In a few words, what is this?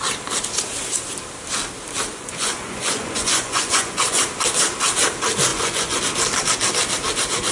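nail file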